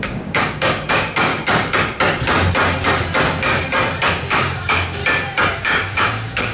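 Small metal-headed hammer tapping the resealed gland of a hydraulic cylinder down into its barrel: quick, even metal-on-metal strikes, about three to four a second, each with a short ring.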